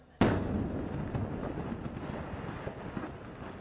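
A missile strike explosion: a sudden loud blast about half a second in, followed by a dense crackling of many smaller bursts that slowly fades.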